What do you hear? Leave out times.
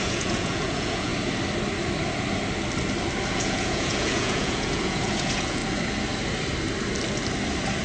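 Steady rumble of a tugboat's engines under the rush of water from its wake.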